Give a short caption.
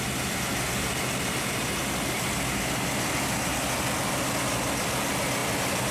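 1960 Chrysler Imperial's 413 V8 running at a steady idle under a loud hiss.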